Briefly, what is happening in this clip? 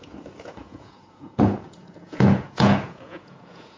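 Household handling noises.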